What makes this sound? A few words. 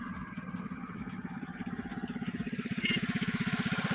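engine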